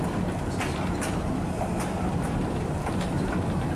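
GE 70-ton diesel locomotive running along the track: a steady engine and wheel rumble, with a few irregular sharp clicks from the wheels on the rails.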